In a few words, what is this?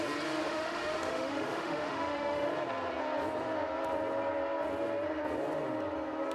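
motorcycle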